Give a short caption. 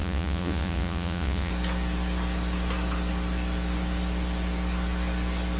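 Steady electrical mains hum, a low buzz with its overtones, unchanging throughout; no handling or tool sounds stand out above it.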